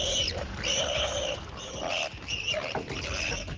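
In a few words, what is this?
wild animal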